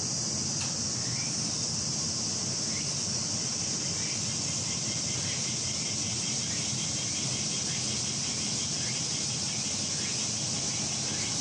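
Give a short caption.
Steady high-pitched drone of insects.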